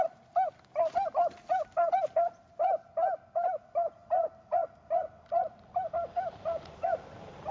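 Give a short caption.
Beagles baying on a rabbit's trail.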